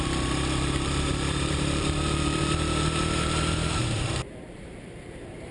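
Motorbike engine running at a steady cruise, its pitch rising slightly, with a steady hiss over it, heard from the moving bike. About four seconds in it cuts off abruptly to a quieter, steady hiss.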